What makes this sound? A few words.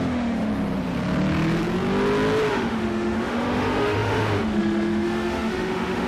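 car engine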